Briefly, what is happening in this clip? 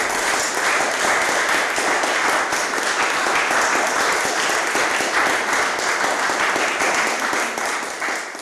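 Audience applauding.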